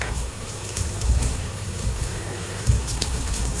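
Typing on a computer keyboard: a scattering of light, irregular keystrokes.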